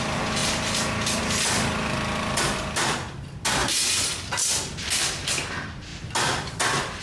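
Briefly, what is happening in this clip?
Small petrol engine on a water-well drilling rig running at a steady speed.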